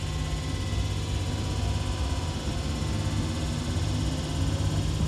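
ScotRail electric multiple unit standing at the platform, its onboard electrical equipment giving a steady hum made of several constant tones.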